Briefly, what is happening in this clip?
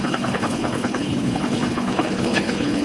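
Steady electric hum holding a low pitch.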